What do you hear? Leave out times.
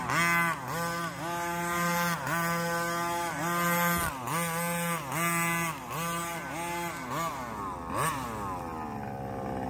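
30cc two-stroke engine of a gas-powered 1/5-scale Baja 5T RC truck, revving up and down again and again as it is driven, with the pitch rising and falling in quick swells.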